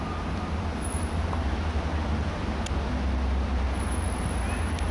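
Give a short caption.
Steady low rumble of outdoor background noise.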